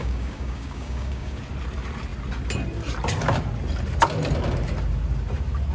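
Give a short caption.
Cooked noodles being rinsed in a plastic colander under a running tap: water pouring and splashing into a basin, with scattered clicks and knocks from the wire strainer and colander.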